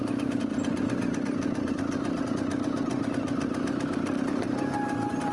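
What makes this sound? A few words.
dirt bike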